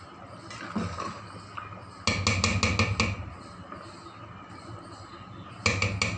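A metal spoon clinking against the rim of an aluminium cooking pot: a quick run of about six taps, then three or four more near the end.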